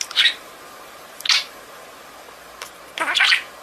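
Parrot giving short, sharp, high-pitched calls: a few quick ones at the start, one about one and a half seconds in, and a longer run of calls near the end.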